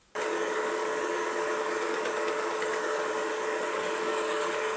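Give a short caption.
Milling machine spindle running with a twist drill cutting into a metal bar, a steady mechanical sound with a held tone. It runs in separate stretches.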